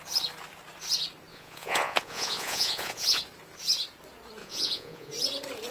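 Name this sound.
pigeon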